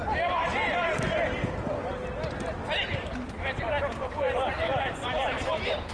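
Footballers shouting to each other across a pitch, with a few dull thumps of a football being kicked.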